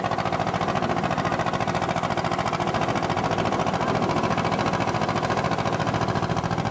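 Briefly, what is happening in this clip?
Boat engine running steadily under way.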